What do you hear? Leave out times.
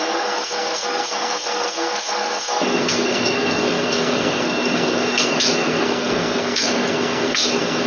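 Metalwork on a steel square-tube frame: irregular sharp metallic knocks and clanks, some in quick clusters, over a steady background tone that shifts abruptly several times.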